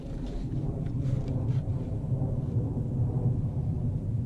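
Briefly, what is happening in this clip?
Cordless drill driving screws into wooden boards.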